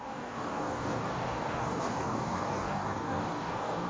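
Road traffic noise: a motor vehicle running close by, its sound swelling over the first second and then holding steady.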